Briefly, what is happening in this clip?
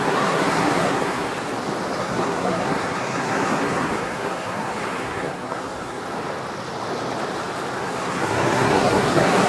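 Small ocean waves breaking and washing up a sandy beach.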